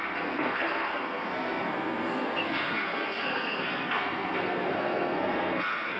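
Steady, loud noise of industrial machinery running, with faint whining tones and an occasional light knock.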